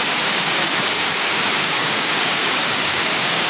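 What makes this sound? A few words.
ambient noise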